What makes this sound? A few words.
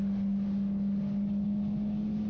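jet ski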